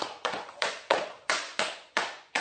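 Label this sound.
hockey stick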